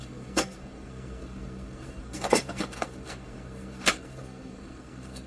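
A few short, sharp clicks and knocks as luxury vinyl tile planks and hand tools are handled and set into the glue-down floor: one about half a second in, a quick cluster around two and a half seconds, another around four seconds, over a steady low hum.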